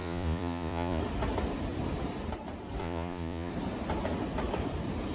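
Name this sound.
train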